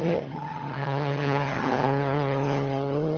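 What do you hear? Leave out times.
MINI Cooper S John Cooper Works race car's engine pulling hard.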